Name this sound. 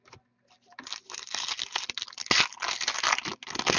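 card pack wrapper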